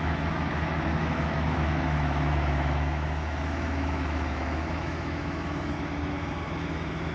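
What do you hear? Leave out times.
Farm tractors' diesel engines running steadily under load as they drag implements through paddy-field soil.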